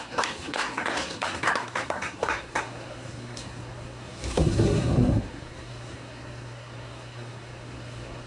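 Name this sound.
applause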